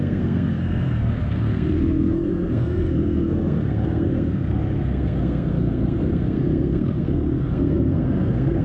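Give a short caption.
KTM dirt bike engine, heard loud and close from on the bike itself, revving up and down without a break as the throttle opens and closes.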